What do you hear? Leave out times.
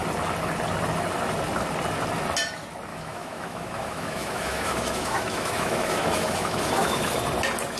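Mutton gravy bubbling at a steady boil in a pressure cooker pot while a perforated metal ladle stirs it, with a few light clicks as the ladle touches the pot.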